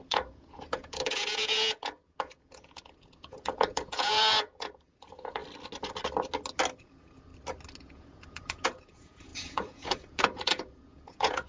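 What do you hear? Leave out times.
Cordless drill running in short bursts, drilling pilot holes and driving screws into pine.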